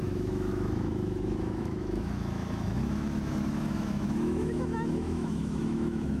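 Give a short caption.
Quad bike (ATV) engine running as it is ridden slowly over rough grass, its note shifting up and down with the throttle.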